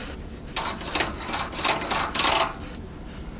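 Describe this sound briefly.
A knife cutting steak on a metal baking sheet: a run of quick clicks and scrapes of the blade against the sheet.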